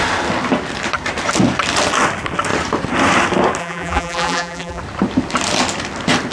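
Clear plastic wrap crinkling and rustling in irregular crackles as a plastic-sealed laptop is handled and shifted in its foam packing.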